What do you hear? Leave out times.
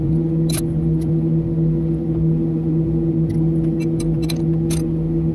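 Steady low electrical hum from the lathe setup while the spindle stands stopped.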